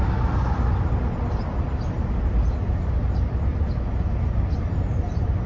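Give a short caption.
Small birds giving many short, high chirps over a steady low outdoor rumble.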